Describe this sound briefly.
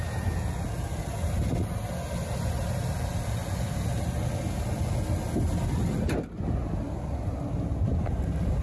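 A 2008 Chevrolet Silverado 1500 pickup's engine idling steadily.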